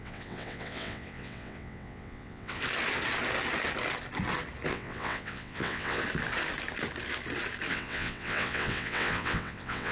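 Clear plastic fish-shipping bags crinkling and rustling as hands rummage through them and pull them out, starting about two and a half seconds in and going on unevenly with many sharp crackles.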